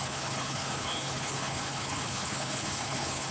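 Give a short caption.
Fire truck's diesel engine running steadily at the scene, an unbroken low drone.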